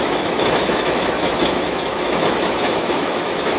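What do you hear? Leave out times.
Steady traffic noise from a queue stopped at a junction, with car and truck engines idling.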